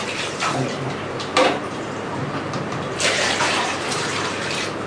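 Water being poured from a plastic bowl into a one-litre plastic measuring mug, with a couple of plastic knocks in the first two seconds and a louder splashing pour from about three seconds in.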